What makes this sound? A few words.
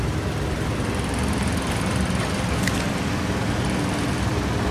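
background noise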